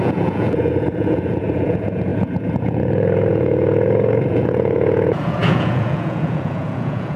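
Motorcycle engine running steadily while riding at road speed. About two-thirds of the way through it gives way to quieter surroundings with a sharp click, and a few more clicks come near the end.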